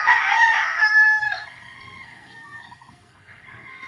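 A rooster crowing once, loudly, for about a second and a half and ending on a held note that cuts off. Fainter chicken calls follow.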